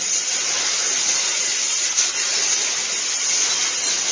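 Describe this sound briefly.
Container freight train rolling past close by.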